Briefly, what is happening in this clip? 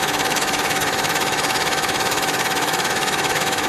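Steady mechanical whirring with a constant high tone, running on unchanged through the cuts between shots rather than following the trains in the picture.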